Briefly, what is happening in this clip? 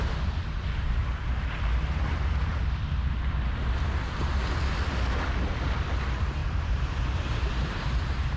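Ocean surf washing onto a beach in repeated swells, with a low wind rumble on the microphone.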